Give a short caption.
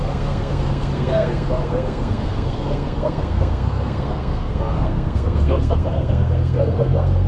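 Town-centre road traffic at a junction: car and bus engines running with a continuous low rumble as vehicles pass and pull away.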